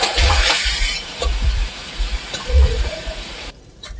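Badminton court sound: sharp racket-on-shuttlecock hits about once a second and dull footfalls on the court, under a hiss that is strongest in the first second. The sound cuts off abruptly just before the end.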